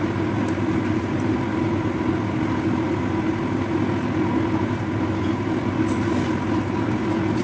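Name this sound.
cooking pan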